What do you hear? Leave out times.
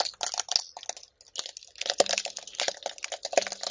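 Hard plastic toys cracking and crunching under a car tyre.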